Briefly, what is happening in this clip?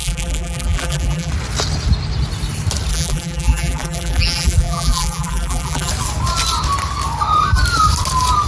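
Quince leaves being picked by hand from the tree.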